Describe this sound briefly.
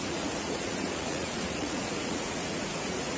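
Rocky forest river rushing over boulders and small rapids.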